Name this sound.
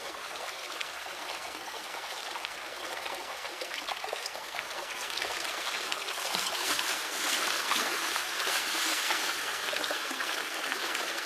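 stream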